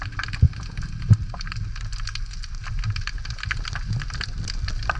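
Underwater ambience heard through a submerged camera: a dense, continuous crackle of tiny clicks over a low water rumble, with two louder thumps about half a second and a second and a quarter in.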